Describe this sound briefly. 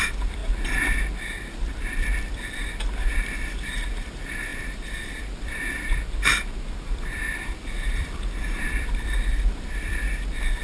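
Mountain bike ride on a dirt pump track heard from a helmet camera.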